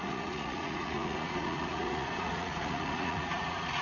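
Fishing boat's engine running steadily, with a light click near the end.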